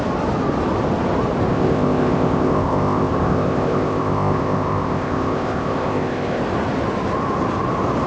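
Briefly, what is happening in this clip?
Heavy storm surf: a steady rush of large waves breaking and churning over sand and rocks, with wind blowing across the microphone.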